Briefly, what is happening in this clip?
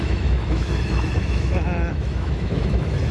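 Freight train rolling past: a steady, loud low rumble of wheels on rails, with faint high squeals above it.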